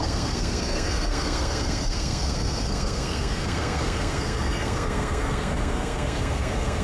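Outdoor ambience: scattered short bird chirps over a steady high buzz that stops about four and a half seconds in, with a low rumble of wind on the microphone.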